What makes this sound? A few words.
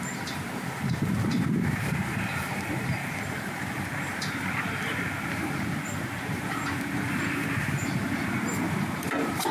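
footsteps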